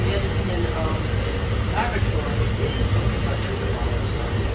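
Steady low rumble inside an NJ Transit Multilevel rail coach, heard from the door vestibule as the train rolls slowly along a station platform to pull in.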